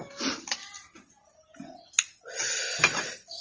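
One crisp snap from a hard unripe green mango being cut into or bitten, about two seconds in, with small ticks of knife and fruit around it, followed by a short noisy rush.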